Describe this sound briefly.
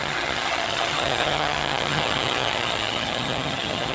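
Small indoor RC model Cessna 310 in flight.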